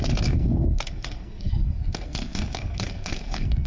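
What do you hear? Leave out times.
Paintball markers firing: sharp pops, some single and some in quick strings, over a low rumble of wind on the microphone.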